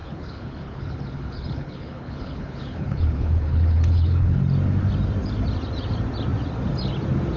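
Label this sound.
car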